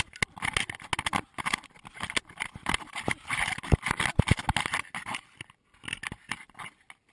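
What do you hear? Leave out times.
Constant irregular knocking and rattling of a GoPro Hero2 in its waterproof housing, strapped to a running Doberman and jolted by its movement.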